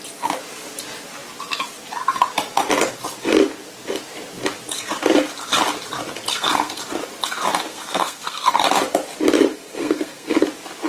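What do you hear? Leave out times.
Hard crushed ice being chewed close to the microphone.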